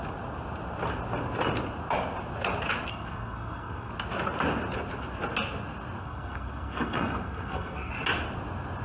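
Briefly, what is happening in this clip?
Irregular metallic clunks and knocks, about a dozen scattered through, as a car's bumper reinforcement bar is handled and worked into place against the front end, over a steady low hum.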